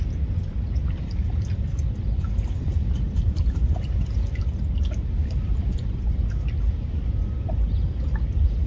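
Outdoor ambience over open water: a steady, fluctuating low rumble with scattered faint ticks and drips of water.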